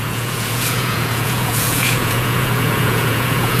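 A steady low hum with a few faint soft ticks and rustles from wooden knitting needles and yarn being handled.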